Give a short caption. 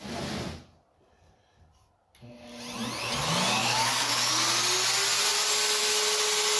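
Plunge router cutting plywood: after two short handling noises.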